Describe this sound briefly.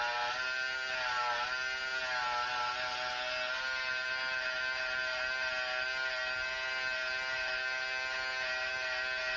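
Corded electric hair trimmer buzzing steadily as it cuts a design into short hair, its pitch wavering at times as the blade works through the hair.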